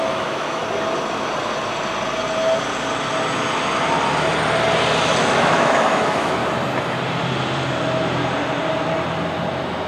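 Steady vehicle noise: a vehicle passes and swells to its loudest about four and a half to five and a half seconds in, then fades, over a faint steady hum.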